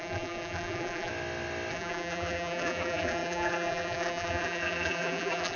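Motorized sprayer pump running steadily, with the hiss of a fine water spray from a hose nozzle onto the pigs during their bath.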